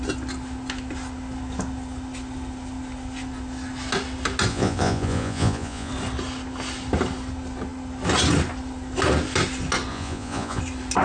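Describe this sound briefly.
Handling noise from work inside an opened VCR: several short bursts of clicks, knocks and clatter as hard parts are moved and fitted.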